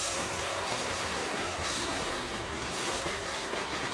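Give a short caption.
Covered hopper cars of a freight train rolling past: steel wheels clacking steadily on the rails, with brief high-pitched wheel squeals now and then on the curve.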